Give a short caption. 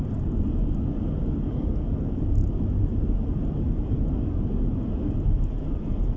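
Steady low rumble of tyre and engine noise heard inside a car's cabin while it cruises along an open road.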